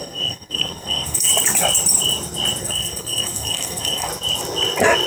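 Crickets chirping steadily in the night, about three evenly spaced chirps a second, over a thinner hiss of other insects, with a short, sharper sound near the end.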